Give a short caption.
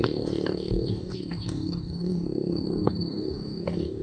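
Insects calling in one steady, high buzzing tone over a low hum, with scattered sharp clicks.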